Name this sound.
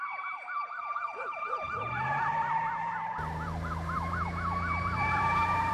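siren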